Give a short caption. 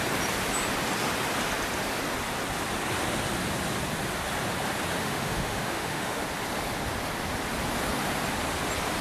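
Ocean surf breaking and washing over rocky ledges: a steady rush of water noise.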